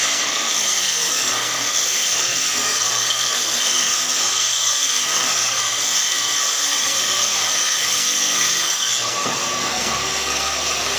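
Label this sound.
table saw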